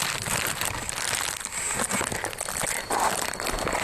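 A hand tool digging and prying into soil, roots and the papery comb of a ground-wasp nest: an irregular run of crunching, crackling and tearing.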